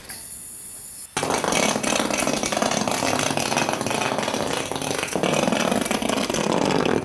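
A spinning plastic yoyo: a soft whir while it sleeps on the string, then about one and a half seconds in it touches the hard floor and rolls along it with a steady rattling buzz, stopping suddenly near the end.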